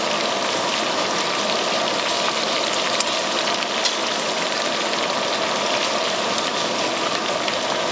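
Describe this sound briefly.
A large batch of shrimp and egg fried rice sizzling steadily in a wok over a gas burner, a continuous noise with no breaks.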